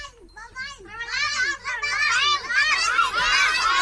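Many young children's voices at once, talking and calling out together, growing louder and busier toward the end.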